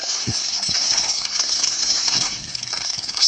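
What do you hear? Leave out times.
Small wooden bird cage being handled, with scattered clicks and knocks from its wooden bars and little doors, over a steady high-pitched hiss.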